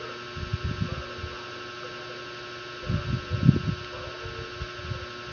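Steady electrical hum picked up by a close-up microphone, with a few short, soft low thumps against it about half a second in and again around three and a half seconds in.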